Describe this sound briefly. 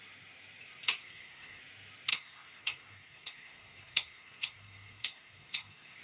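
Small kitchen scissors snipping a raw prawn.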